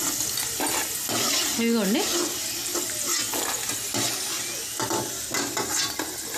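Potato fries frying in hot oil in an iron wok, with a steady sizzle. Sharp clicks and knocks of a perforated steel skimmer against the pan come about seven times as the fries are scooped out.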